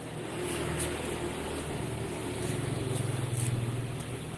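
Miniature battery-powered water pump, built as a model diesel fire pump, running steadily with a low hum while water gushes from its outlet hose.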